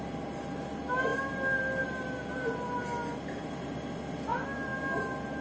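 A toddler's drawn-out vocal calls, two of them: the first starting about half a second in, the second about four seconds in, each held for about two seconds and sagging slightly in pitch.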